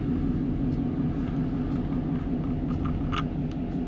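A steady low mechanical rumble and hum from a running machine, with a light click about three seconds in.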